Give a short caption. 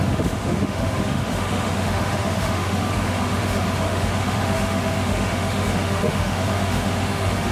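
Lexus LX470's 4.7-litre V8 idling steadily while the transmission pumps old fluid out through a disconnected cooler line during a fluid exchange.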